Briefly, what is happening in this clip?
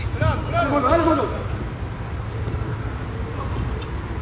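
A football being kicked with a sharp thud on an artificial-turf pitch, amid scattered shouts from players and onlookers over a steady low hum.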